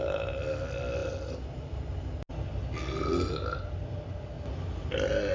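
A man burping through a knitted mask pulled over his mouth: a long burp that ends about one and a half seconds in, a shorter one about three seconds in, and another starting near the end. A suburban train's low running rumble lies underneath.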